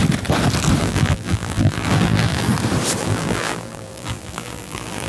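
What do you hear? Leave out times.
Rustling and crinkling of a sleeping bag and its snow-covered outer cover, with irregular soft bumps and crunches as a person shifts inside and handles them.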